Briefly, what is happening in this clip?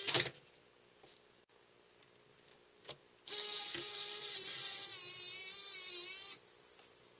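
Canon ZR40 MiniDV camcorder tape-deck mechanism cycling under its own motor.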